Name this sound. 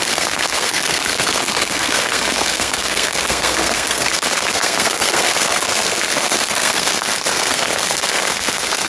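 rain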